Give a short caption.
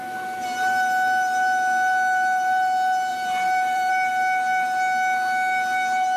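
Pocket NC v2-50 desktop CNC mill milling 6061 aluminium: the high-speed spindle and cutter give a loud, steady, high-pitched whine, a single tone with overtones, as the roughing cut runs.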